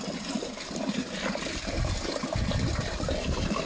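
Thin trickle of spring water running through grass and over wet ground. Low rumbling in the second half is louder than the trickle.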